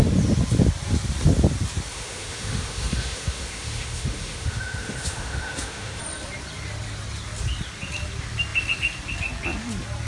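Birds calling in the trees: one thin steady whistle about five seconds in and a quick run of short chirps near the end. Underneath is a low rumble, loudest in the first two seconds.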